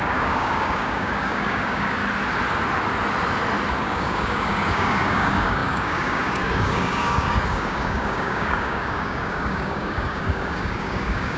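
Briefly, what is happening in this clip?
Highway traffic noise.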